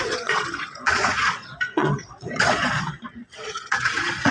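Water splashing from a steel jug into a well of flour in a large metal basin, in several short pours about a second apart, as the flour is wetted to start a dough for rumali roti.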